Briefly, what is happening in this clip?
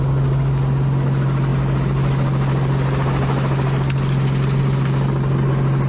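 Light helicopter in flight, heard from inside the cabin: the rotor and engine run with a steady low hum over a constant rushing drone.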